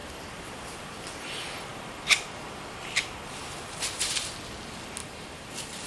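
Scattered sharp clicks and a few short scrapes from a palette knife working acrylic paint off-screen: the loudest click comes about two seconds in, then a quick cluster of clicks about three and a half seconds in.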